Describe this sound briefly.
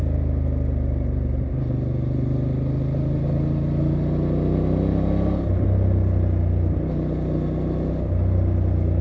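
A 2023 Honda Transalp XL750's 755 cc parallel-twin engine under way on the move. Its pitch climbs and falls with the throttle and breaks sharply several times at gear changes as the bike slows from fast riding.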